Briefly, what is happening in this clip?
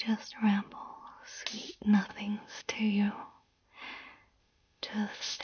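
Only speech.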